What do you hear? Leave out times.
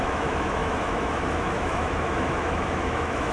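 Steady cabin noise of an airliner in cruise flight: an even rush of air and engine with a low hum and a steady mid tone.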